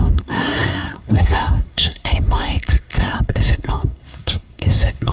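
A woman's breathy whispering very close to a microphone, her breath puffs carrying heavy low rumble onto the capsule.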